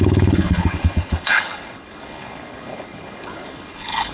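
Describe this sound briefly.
Motorcycle engine running.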